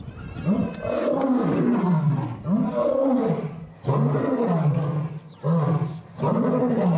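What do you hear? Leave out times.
Lion roaring.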